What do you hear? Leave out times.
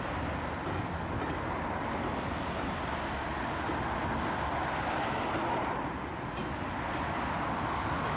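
Passenger coaches of a steam-hauled train, behind SR Merchant Navy locomotive 35006, rolling past over a railway bridge.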